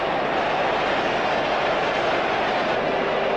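Steady noise of a football stadium crowd, with a faint single held tone joining in near the end.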